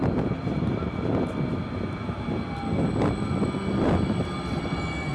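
Hudson-Bergen Light Rail car (a Kinki Sharyo low-floor LRV) rolling into the station: a steady rumble of wheels on rail, two sharp knocks a little over two and a half and three and a half seconds in, and a faint high whine that grows near the end as it slows.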